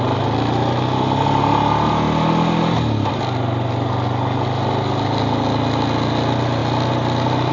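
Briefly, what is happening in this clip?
Vehicle engine pulling away.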